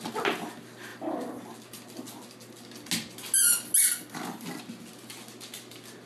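Small Yorkshire terriers playing with a ball on a hard floor: a sharp knock a little past two and a half seconds in, then two short, high squeaks close together.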